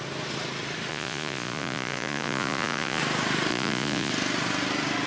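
A motor vehicle's engine running with a steady low hum, growing louder about halfway through and then easing slightly.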